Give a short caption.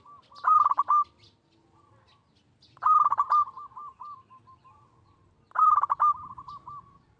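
Zebra dove (perkutut) singing.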